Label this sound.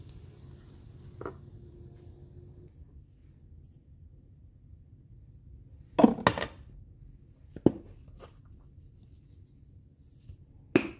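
frying pan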